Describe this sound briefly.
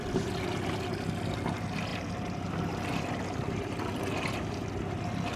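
Water trickling and splashing, with a faint steady hum underneath.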